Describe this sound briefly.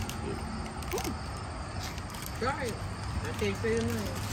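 Scattered soft crinkles and clicks from a foil snack wrapper being handled, over a quiet outdoor background.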